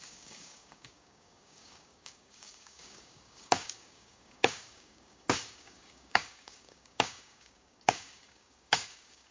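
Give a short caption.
A fallen tree branch being chopped by hand.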